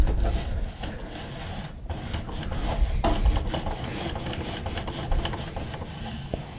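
Print-head carriage of an Epson WorkForce inkjet printer slid back and forth by hand over a folded paper towel: faint rubbing and scraping with a few light clicks, as the dry towel wipes excess water off the print head.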